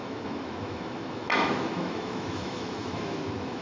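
A single sharp click of a three-cushion carom billiard shot about one and a half seconds in, a cue tip and ivory-hard balls striking, fading quickly; the rest is faint hall tone.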